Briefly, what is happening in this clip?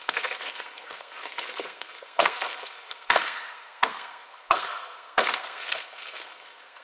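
Wood being chopped with a bladed tool.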